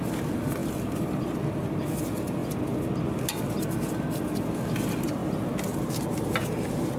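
A few sharp little metallic clicks as the parking brake cable and its spring clip are worked loose from a rear brake caliper by hand, over a steady low background rumble.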